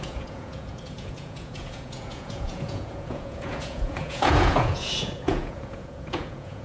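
A sudden loud clatter of a hard object about four and a half seconds in, with a short ringing after it, followed by two lighter knocks; faint ticks and rustling before it.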